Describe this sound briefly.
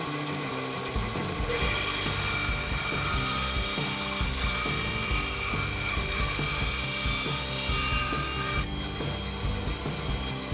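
Bandsaw running and cutting through a pine 2x4, the blade rasping steadily through the wood.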